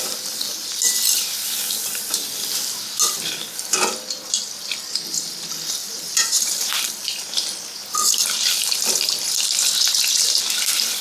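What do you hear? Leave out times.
Dal pakoras deep-frying in hot oil in a steel wok.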